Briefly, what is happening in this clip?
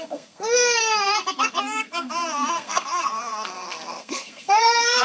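A baby laughing in long, high-pitched peals.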